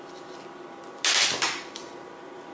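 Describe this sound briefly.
Paper and adhesive tape being handled on a craft mat.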